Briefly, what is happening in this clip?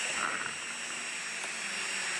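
Electric heat gun running steadily, its fan blowing a steady hiss of hot air over vinyl wrap film as it is post-heated to set the adhesive.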